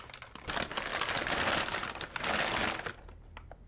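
Crumpled brown kraft packing paper crackling and rustling as it is pulled out of a cardboard box, for about three seconds before stopping, with a few small clicks after.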